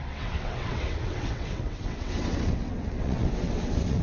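A Boeing 777-200ER's Rolls-Royce Trent 892 jet engines on final approach, passing low overhead at landing-approach power. A loud, steady rush of jet noise fills everything from deep rumble to high hiss.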